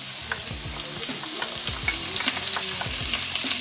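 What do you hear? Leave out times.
Chopped spring onion and red chillies sizzling and crackling in hot oil in a stainless-steel wok, with a wooden spatula scraping the chillies in from a bowl.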